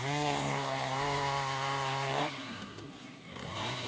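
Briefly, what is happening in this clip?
Two-stroke chainsaw idling.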